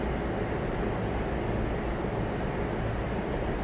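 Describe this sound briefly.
Steady hum and rumble inside an E233 series commuter train car standing still at a station, with no event standing out.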